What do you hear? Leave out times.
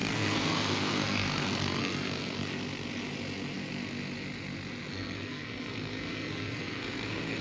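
A pack of racing go-karts' small engines buzzing as they lap a dirt oval.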